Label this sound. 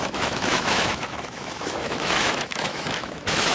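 water splashing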